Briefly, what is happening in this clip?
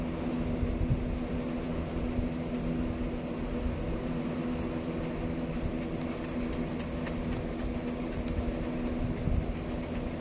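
Steady mechanical hum holding a few constant low notes, with light pencil strokes on sketchbook paper.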